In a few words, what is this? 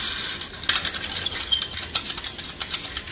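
object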